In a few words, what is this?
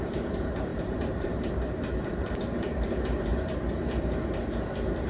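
clockwork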